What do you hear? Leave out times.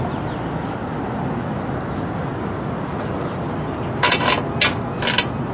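Steady outdoor background noise.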